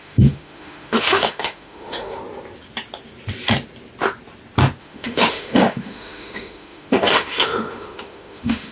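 Cardboard perfume boxes, a plastic tube and paper sample cards being handled and set down one by one on a soft blanket: faint, scattered light knocks and rustles, the sharpest a little past halfway.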